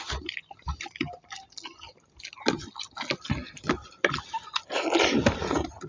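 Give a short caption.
Two people eating rice and vegetable curry by hand: wet chewing and mouth sounds, with fingers squishing and mixing the rice in foil trays, coming in irregular clicks and short bursts.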